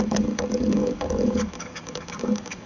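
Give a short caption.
Computer keyboard keys clicking in irregular runs, as in typing.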